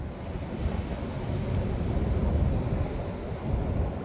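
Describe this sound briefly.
Ocean surf breaking and washing up a sandy beach in a steady wash of noise, with wind buffeting the microphone as a low, gusty rumble.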